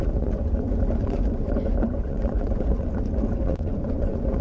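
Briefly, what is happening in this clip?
Steady rumble with a constant hum from the dog-training rig rolling along a wet dirt track behind the sled-dog team.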